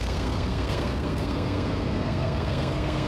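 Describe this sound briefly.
Volvo B7TL double-decker bus heard from inside its passenger deck while driving.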